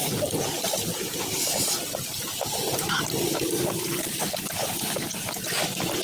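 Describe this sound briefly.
Close-up eating sounds: chewing and wet lip-smacking of people eating with their hands, with many small irregular clicks.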